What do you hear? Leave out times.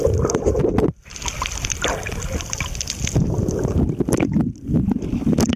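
Muffled underwater noise from a camera submerged while snorkelling.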